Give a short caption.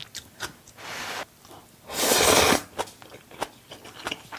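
Close-miked chewing of ramen noodles and seafood, with many small wet mouth clicks.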